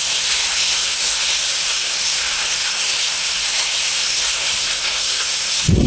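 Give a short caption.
Chicken breasts sizzling as they fry on a flat griddle pan.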